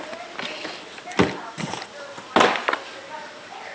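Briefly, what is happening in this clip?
Scattered knocks and taps of shrink-wrapped trading card boxes being handled and set down on a fabric mat.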